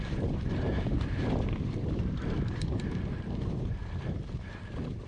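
Mountain bike being ridden on an off-road trail: steady tyre and drivetrain rumble, with wind buffeting the action camera's microphone and a few sharp clicks and rattles. It eases off slightly near the end.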